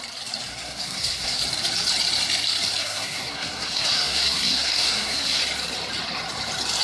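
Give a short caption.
Self-loading concrete mixer truck running, its engine holding a steady low note while the rotating drum discharges concrete out of its mouth in a continuous rushing, gravelly pour.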